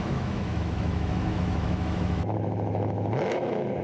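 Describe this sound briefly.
Twin-turbocharged 572-cubic-inch Chrysler Hemi V8 in a 1968 Dodge Charger running as the car is driven on the street: a steady rumble, with the pitch rising and falling with the revs several times.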